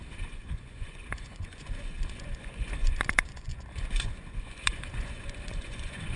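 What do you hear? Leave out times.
Kona Supreme Operator downhill mountain bike riding fast over hard-packed dirt: a steady rumble of the tyres and wind on the microphone, broken by sharp knocks and clatters of the bike several times as it hits bumps and lands.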